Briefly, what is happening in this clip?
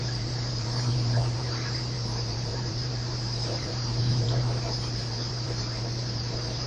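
Steady low hum and a steady high-pitched hiss through the whole stretch.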